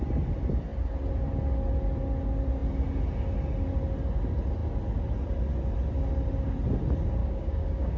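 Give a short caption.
Steady low rumble of a large ship's engines and deck machinery, with wind buffeting the microphone. Over it runs a hum of several held tones that fades in and out.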